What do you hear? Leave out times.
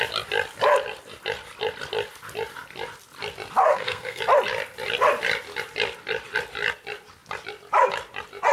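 A mob of pigs squealing and grunting as hunting dogs bail them up, with the dogs barking among them.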